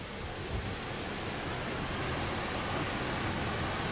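Rushing water: a steady, even rush that grows gradually louder.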